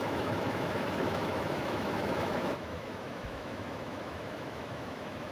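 A shallow rocky stream rushing over boulders, loud and close at first. About three seconds in it drops suddenly to a quieter, steady rush of water.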